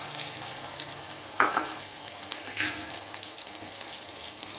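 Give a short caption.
Omelette batter of egg and chopped drumstick leaves hitting a hot nonstick frying pan and sizzling loudly, the sizzle slowly dying down.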